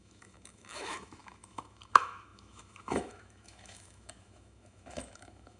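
Hands handling a zippered silicone pencil case over a glass dish of slime: three brief rustling scrapes and one sharp click about two seconds in, the loudest sound, as small star-shaped glitter is shaken out onto the slime.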